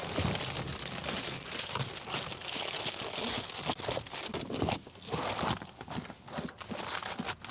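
Crinkling and rustling of foil-faced insulated window covers being handled and fitted into a car's windows, with many small knocks and scrapes.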